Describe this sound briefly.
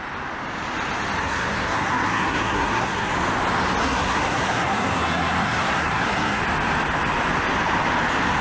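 Steady highway traffic noise: cars and trucks passing close by at speed, with continuous tyre roar on the road surface.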